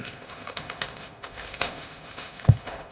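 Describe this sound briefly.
A cardboard trading-card hobby box being opened by hand: faint rustling and small clicks of the cardboard flap.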